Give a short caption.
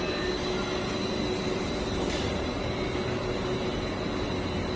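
PVC marble sheet extrusion line running: a loud, steady machine drone with several steady whines held over it.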